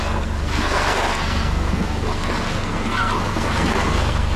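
Small waves lapping and washing on a sandy shore, with wind buffeting the microphone and a low steady rumble underneath.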